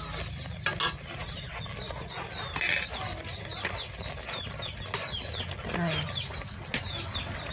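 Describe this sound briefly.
A metal spoon stirring and scraping through braised fish and boiled eggs in an aluminium pot.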